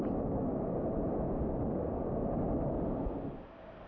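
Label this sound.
rushing water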